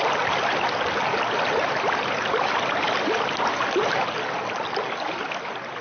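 Running water of a babbling stream, with small bubbling and gurgling sounds over a steady rush, fading out over the second half.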